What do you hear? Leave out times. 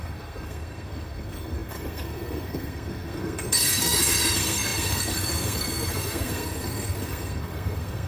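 A CN freight train's cars rolling past with a steady low rumble of wheels on rail.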